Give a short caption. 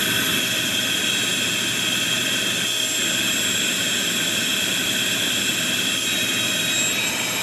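Corded stick vacuum cleaner running on carpet: a steady high motor whine over rushing air.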